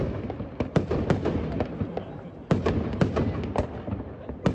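Aerial firework shells bursting: about seven sharp bangs at uneven intervals, with crackling between them.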